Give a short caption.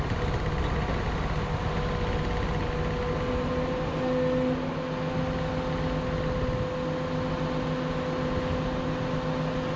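Cat 140M3 motor grader's diesel engine and drivetrain running steadily under load, a constant drone with a steady whine, over the low rumble of the moldboard scraping and rolling gravel.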